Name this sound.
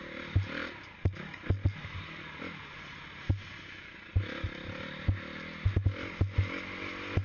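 dirt bike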